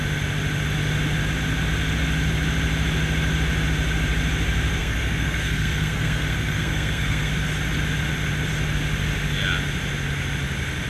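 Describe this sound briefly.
Light single-engine airplane's engine and propeller droning steadily, heard from inside the cabin on approach to land.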